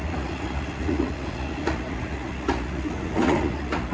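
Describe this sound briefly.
JNR 201 series electric train running at speed, heard from the driver's cab: a steady rumble, with the clicks of wheels crossing rail joints at uneven intervals.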